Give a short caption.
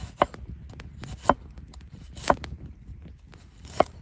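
Large cleaver-style knife chopping on a wooden cutting board.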